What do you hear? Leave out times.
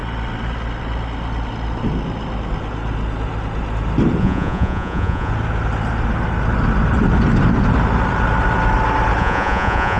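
Kenworth T600 grain truck's diesel engine running as the truck drives slowly and draws near. A steady low drone grows louder as it approaches.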